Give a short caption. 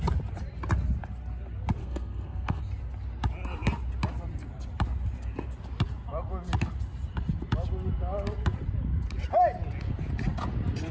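A basketball being dribbled and bounced on an outdoor hard court, sharp irregular thuds throughout.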